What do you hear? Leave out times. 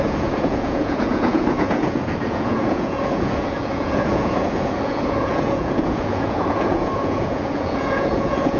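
A long train of empty autorack freight cars rolling steadily past on steel wheels, a continuous rumble and clatter of wheels on rail, with a faint high tone that comes and goes.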